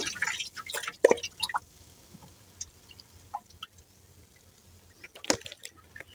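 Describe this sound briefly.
Water splashing and dripping as a mesh fish trap is lifted out and handled.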